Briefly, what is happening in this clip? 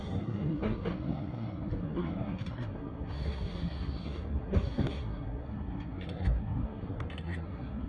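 Moka Railway diesel railcar running slowly over jointed track and points, wheels clicking and squealing at times, as it brakes to a stop at a platform.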